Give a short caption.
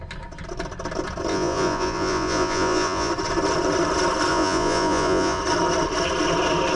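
Foot-powered treadle lathe, built on an old treadle sewing machine base, spinning a wooden dowel in a metal chuck, its mechanism ticking and rattling.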